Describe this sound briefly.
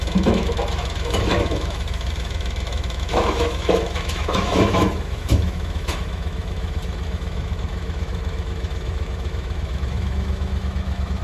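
Heavy diesel engine of a bulldozer running steadily, with four short bursts of clanking and rattling over it.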